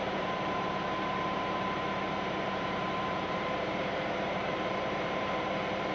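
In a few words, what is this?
machinery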